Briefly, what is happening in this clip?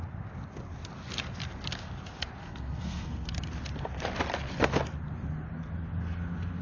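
A cardboard box and other items being handled in a wicker basket: scattered light clicks, knocks and rustles.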